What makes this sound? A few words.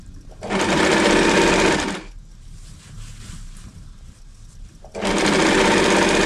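sewing machine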